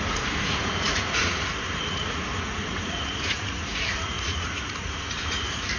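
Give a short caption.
Whole marinated chicken sizzling on a grill.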